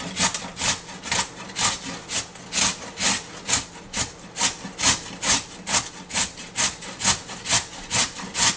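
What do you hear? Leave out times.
A raw carrot being grated on a stainless-steel hand grater.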